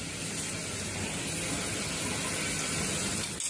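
Thickened sugar syrup boiling in a nonstick pan, a steady bubbling hiss. Near the end it dips briefly between two sharp clicks.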